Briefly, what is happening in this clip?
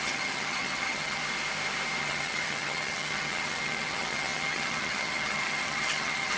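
Steady cabin noise of a Boeing 777-300ER before takeoff: air-conditioning hiss with a thin, high, steady whine, and a few light clicks.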